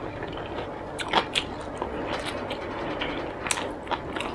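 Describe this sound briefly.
A person chewing mouthfuls of rice and soft grilled Chinese sausage, with small wet mouth clicks.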